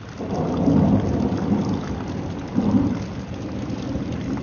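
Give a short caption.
Rainwater streaming down from above and splashing steadily into a muddy puddle, with rain pattering on the water.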